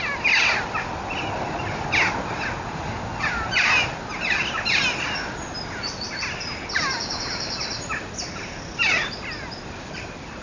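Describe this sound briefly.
Birds singing and calling: many short, quick descending chirps throughout.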